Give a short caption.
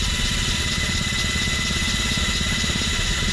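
MH-60 Jayhawk helicopter in flight, heard from inside its cabin: a loud, steady low rumble with several steady high whining tones from its twin turboshaft engines over it.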